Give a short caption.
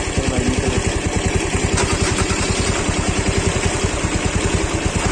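Car engine idling steadily, a low, even run of firing pulses.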